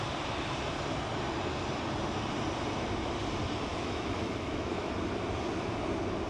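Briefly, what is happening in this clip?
Boeing 737-800 airliner taxiing past, its CFM56 turbofan engines running at low taxi power with a steady rushing whine.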